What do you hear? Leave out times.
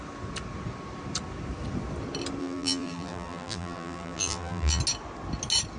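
A metal spoon clinking and tapping against ceramic plates and bowls during a meal: scattered light clicks.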